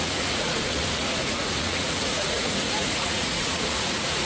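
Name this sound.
fountain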